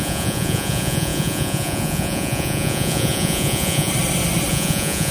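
Steady low roar of the gas burner under a large wok of samosas deep-frying in oil, with the frying hiss over it.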